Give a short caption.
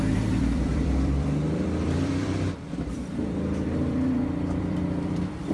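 Cummins ISX inline-six diesel of an International 9400 truck running hard under load, heard from inside the cab, with about five brief drops in engine sound as the driver shifts through the 13-speed manual gearbox.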